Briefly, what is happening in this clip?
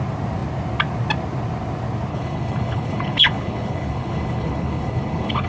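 White Java sparrow beginning its subsong: scattered short, high chirps and notes.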